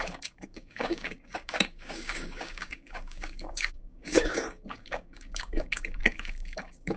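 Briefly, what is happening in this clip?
Close-miked eating of king crab: biting and chewing crab meat, with wet mouth sounds and many short, sharp crunches and clicks.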